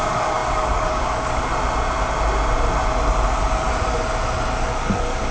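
Steady whirring hum and hiss of running equipment, with a constant mid-pitched tone through it.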